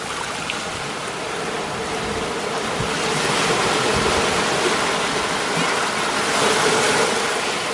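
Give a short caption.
Ocean surf breaking and washing up on a sandy beach.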